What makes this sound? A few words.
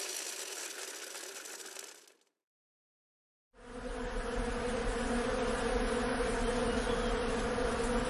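bee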